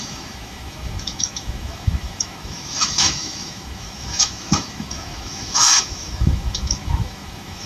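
A few scattered sharp clicks and taps over a faint background, the loudest a little over three seconds in, with a longer scrape-like click about six seconds in.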